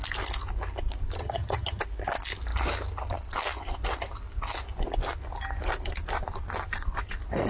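Close-miked eating: biting and chewing a fried dough stick (youtiao) soaked in a milky drink, with many short, crisp, wet mouth clicks. Near the end comes a louder slurp as she drinks from the bowl, over a steady low hum.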